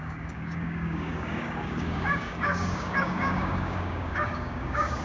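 Young puppies yipping while they tug and play: short, high, squeaky cries, about two a second from around two seconds in, over a steady low hum.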